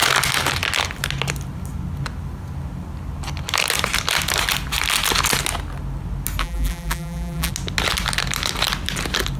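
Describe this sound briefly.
Thin clear plastic packaging crinkling and being torn open by hand, in several bursts of crackling with short pauses between.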